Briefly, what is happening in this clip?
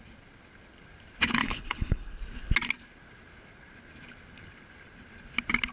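Kayak paddle strokes.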